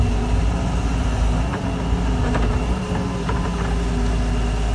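Doosan excavator's diesel engine running steadily as it digs, with a few faint knocks.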